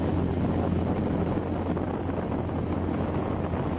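Vehicle engine running steadily while driving along a road, a constant low hum with wind buffeting the microphone.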